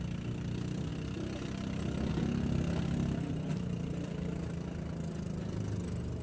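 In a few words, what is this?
engine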